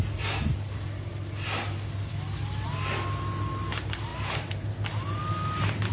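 Makita cordless impact driver run free, with no load, in four short trigger pulls starting about two seconds in: each a motor whine that rises and then holds steady. A steady low hum runs underneath.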